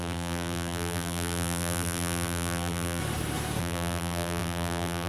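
2000 Porsche 911 Turbo's twin-turbo flat-six idling steadily, a constant low hum.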